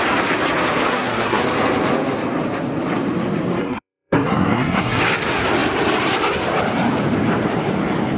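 Jet noise from a Cessna A-37 Dragonfly's twin turbojet engines as it flies past overhead, swelling and fading away. A brief dropout about halfway cuts to silence, then a second pass swells and fades.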